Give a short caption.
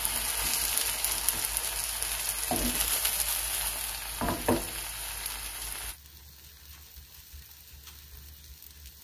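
Egg and greenbrier shoots sizzling in a nonstick frying pan, with a few taps and scrapes of a fork against the pan.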